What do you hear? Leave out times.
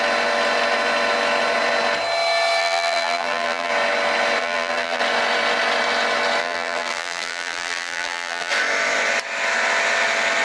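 Benchtop drill press running steadily, a step drill bit boring into a block of walnut.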